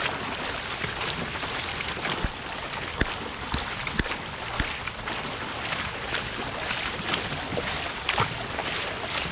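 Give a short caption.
Dragon boat paddles stroking and splashing through the water with the boat under way at hard effort, over a steady rush of water and wind on the microphone.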